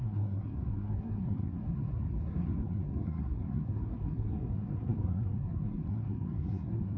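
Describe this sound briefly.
Steady low rumble of airflow and engine noise heard inside the cabin of a Boeing 777-300ER airliner descending on approach, with a faint steady hum above it.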